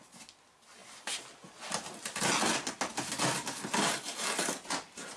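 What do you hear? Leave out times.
Large cardboard box being opened by hand.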